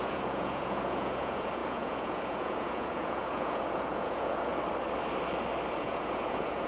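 Steady interior drone of a 1987 Dodge Daytona Shelby Z cruising at constant speed: the turbocharged four-cylinder engine's low hum under a wash of road and wind noise.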